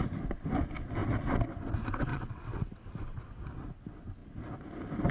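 Wind buffeting the microphone with an uneven low rumble, along with footsteps on a dirt shoreline.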